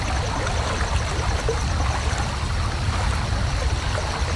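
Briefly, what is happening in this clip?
Steady trickling, running water in a large aquarium tank, over a low hum and a faint high whine.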